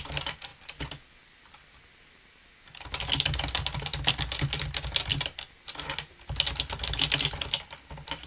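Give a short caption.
Typing on a computer keyboard.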